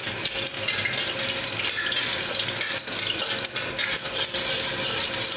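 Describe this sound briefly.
Garlic sizzling in hot oil in a steel wok, with a metal spatula scraping and clicking against the pan.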